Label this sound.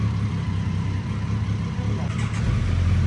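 motorcycle engine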